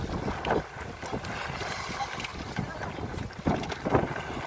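Wind buffeting the microphone over choppy open sea, with a few louder gusts about a second in and near the end.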